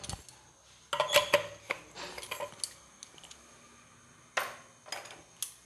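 Kitchen clatter: a string of sharp knocks and clinks of utensils and containers being handled and set down on hard surfaces, loudest about a second in.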